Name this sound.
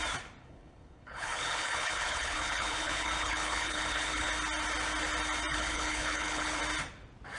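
cordless drill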